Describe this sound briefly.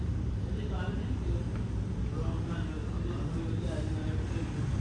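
Voices talking in the background over a steady low rumble.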